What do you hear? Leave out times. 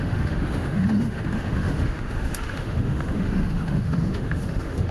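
Wind buffeting the camera microphone as a Santa Cruz Megatower mountain bike rides fast down a dry dirt and gravel trail, with the tyres rolling over the ground and frequent small knocks and rattles from the bike on the rough surface.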